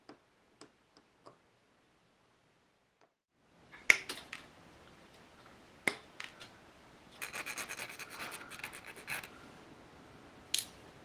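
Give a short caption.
Small photo-etched metal ship-model fittings being handled with metal tweezers.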